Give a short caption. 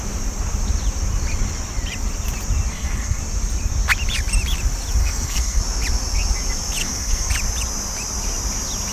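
Steady high drone of insects with many short, high bird chirps scattered through it, over a low wind rumble on the microphone.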